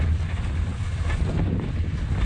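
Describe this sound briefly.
Wind buffeting the microphone of a helmet-mounted action camera, over the rush and spray of a windsurf board planing across choppy water.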